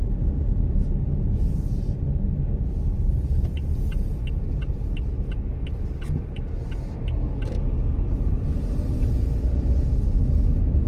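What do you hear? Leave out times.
Haval Jolion on the move, a steady low rumble of engine and road.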